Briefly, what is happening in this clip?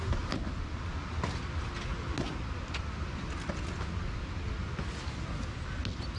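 Five sharp, irregularly spaced boot stamps on a hard court as a cadet marches up, halts and salutes in drill, over a steady low rumble.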